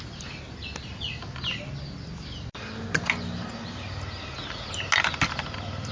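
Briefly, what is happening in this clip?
Snail shells clicking and knocking against each other and the plastic basin as they are handled.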